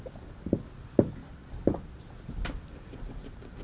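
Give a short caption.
Guinea pigs nibbling and shifting in hay and paper bedding: soft rustling and small scattered clicks.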